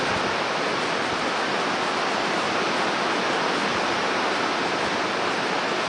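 Steady rushing noise of storm wind and rough sea surf breaking on a rocky shore.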